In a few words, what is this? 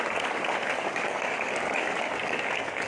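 applause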